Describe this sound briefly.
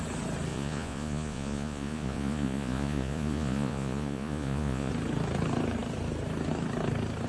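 Military helicopter running on the ground, its engine and rotor making a loud, steady noise.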